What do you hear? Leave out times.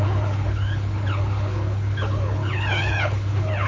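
Newborn Labrador Retriever puppies squeaking and whimpering almost without pause: many short, high cries that rise and fall in pitch.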